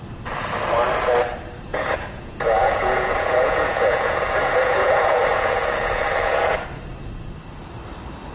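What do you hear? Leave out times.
Railroad radio chatter heard over a scanner.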